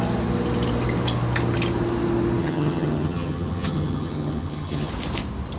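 Engine drone of a passing aircraft: a steady hum that drops in pitch about three seconds in as it goes by, then fades away. Scattered faint clicks sound throughout.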